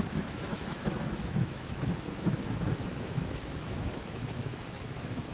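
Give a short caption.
Heavy rain pouring steadily during a thunderstorm, with thunder rumbling.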